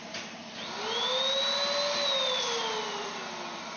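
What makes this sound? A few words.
compressed air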